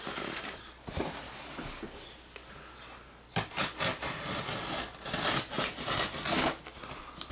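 Folding knife slicing through the tape seam of a cardboard shipping box: light handling rustle, then from about halfway through a quick run of scratchy cutting and ripping strokes.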